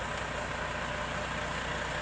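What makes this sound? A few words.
truck engine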